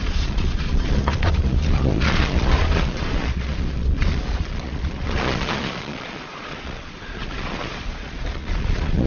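Skis scraping and hissing over chopped-up, mogully snow in a downhill run, in repeated bursts, with a quieter stretch about two-thirds of the way through. Heavy wind rumble on the microphone from the skier's speed lies under it throughout.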